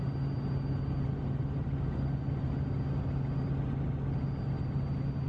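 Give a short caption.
Light helicopter in flight, heard from inside the cabin: a loud, steady drone of engine and rotors with a thin, high whine above it.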